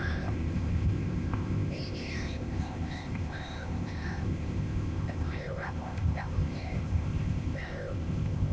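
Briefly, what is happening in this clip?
A solo voice singing the national anthem, with held and gliding notes, over a steady low engine hum.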